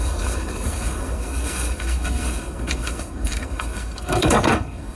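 A few faint small knocks and rustles, then, about four and a half seconds in, a wooden plank shed door is unlatched and pulled open with two loud knocks close together.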